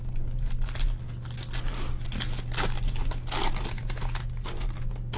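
A trading card pack wrapper being torn open and crinkled by hand, in a string of irregular crinkling rustles.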